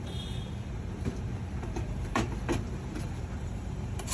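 Steady low background rumble at a street-food griddle, with two sharp clicks a little past halfway and a short hissing burst at the very end.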